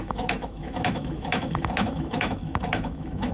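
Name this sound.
sewing machine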